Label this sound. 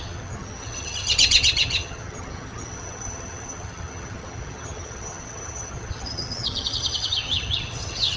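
bird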